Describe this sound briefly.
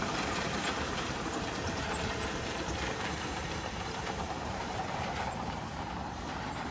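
Komatsu D51PX crawler bulldozer's diesel engine running steadily while it pushes dirt.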